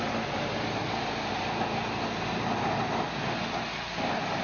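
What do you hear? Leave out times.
Industrial wood chipper with a 315 kW main motor running loud and steady while chipping logs: a low motor hum over dense crunching noise.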